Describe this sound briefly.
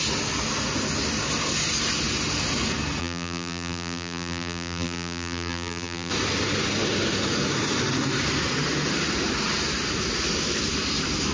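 High-pressure jet from a hose hissing steadily as it is played over a car's open engine bay and bodywork.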